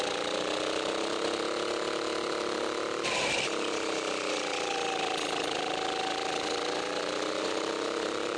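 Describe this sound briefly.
Racing go-kart's small engine running hard.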